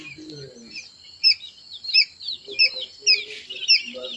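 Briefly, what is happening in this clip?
Newly hatched quail chicks peeping.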